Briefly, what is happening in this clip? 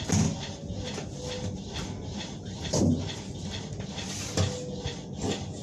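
Large tailor's shears cutting through shirt fabric on a table: a run of snipping clicks from the blades, with several louder knocks in between.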